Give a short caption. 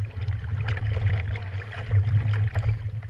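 Seawater sloshing and lapping against a stand-up jet ski's hull at the waterline, over a steady low hum that pulses slightly.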